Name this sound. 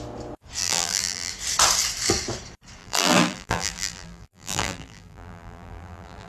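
impacts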